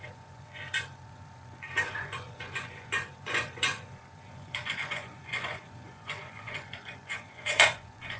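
Small metal parts clicking and tapping irregularly on an aluminium T-slot table as T-nuts and bolts are fitted to fix down a rotary axis unit, with a few sharper clicks in the second half.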